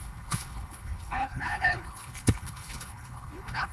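Short snatches of quiet talk, with two sharp clicks about half a second and two and a half seconds in, over a steady low rumble.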